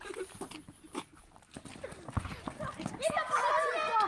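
Children's voices calling out, louder near the end, with a few sharp knocks of a ball being batted between players.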